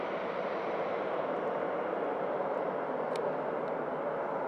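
Airbus A321-200 jet engines at takeoff thrust during the takeoff roll, a steady even rush of jet noise heard across the airfield. A brief faint click about three and a half seconds in.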